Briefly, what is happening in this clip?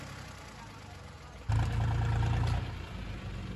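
Diesel tractor engines under load in a tug-of-war: revving high.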